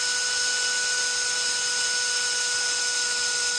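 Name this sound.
brushless motor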